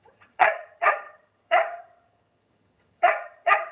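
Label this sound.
dog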